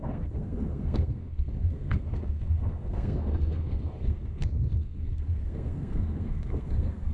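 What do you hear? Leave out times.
Wind buffeting the microphone of a camera on a mountain bike riding downhill, a heavy steady rumble, with frequent short rattles and knocks as the bike jolts over a rough dirt and stone trail.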